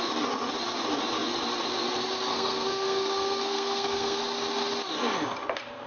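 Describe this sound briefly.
Countertop blender motor running at full speed, liquefying tomatoes, roasted red pepper and stock into a sauce.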